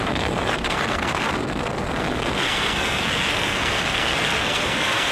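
Loud, steady wind buffeting and road noise on a phone microphone riding in a moving vehicle, turning harsher about two and a half seconds in.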